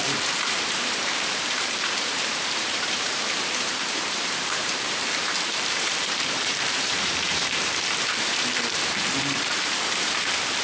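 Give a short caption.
Heavy rain falling steadily, an even hiss dotted with sharp ticks of drops striking close by.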